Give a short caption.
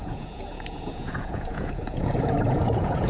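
Underwater scuba breathing picked up through a camera housing: a regulator's hiss on the inhale and bubbling, gurgling exhalations.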